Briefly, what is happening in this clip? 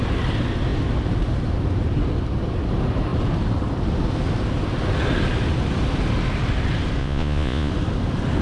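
Wind buffeting the microphone during a ride along a road, over steady road and engine noise, with passing vehicles swelling up briefly a few times.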